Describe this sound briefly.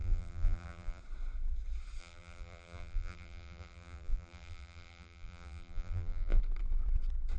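Wind buffeting a pole-mounted action camera's microphone as a snowboard runs downhill, with the board's edges scraping and hissing over the snow.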